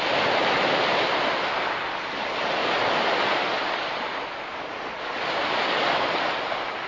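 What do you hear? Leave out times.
Small waves washing onto a shore.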